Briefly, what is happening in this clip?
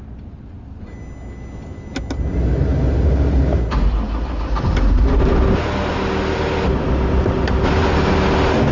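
Sharp clicks and knocks from a machine's cab controls.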